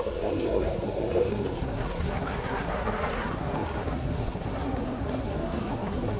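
Wind buffeting the phone's microphone over a motorcycle's running engine while riding, a steady loud rush. A short wavering tone sounds in about the first second and a half.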